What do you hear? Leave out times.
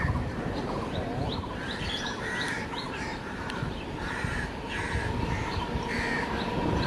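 Crows cawing repeatedly, over a low background rumble.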